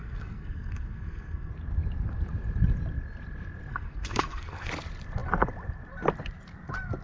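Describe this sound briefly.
Lakeshore sound of water and wind with a steady high trill running through it.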